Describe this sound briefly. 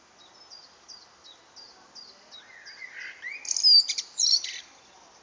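Birds chirping: a quick run of thin, high, falling chirps.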